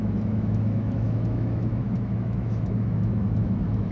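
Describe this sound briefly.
A car's engine and tyre noise heard from inside the moving car: a steady low hum over road rumble.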